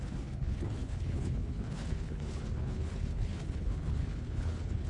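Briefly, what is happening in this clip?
City street in the rain.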